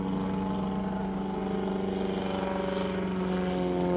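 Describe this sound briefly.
Piston engines and propellers of a Fokker D.VII and a Royal Aircraft Factory S.E.5a flying overhead. The two engine notes overlap, each sweeping up and down in pitch again and again as the biplanes wheel and pass.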